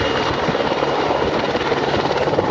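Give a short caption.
A PZL W-3A Sokol helicopter in flight: its twin turboshaft engines and four-blade main rotor run steadily and loudly, with a thin, high turbine whine held throughout.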